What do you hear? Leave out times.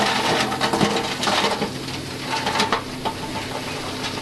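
Diesel dump truck's engine running while a load of broken stone slides and clatters out of its raised tipper bed.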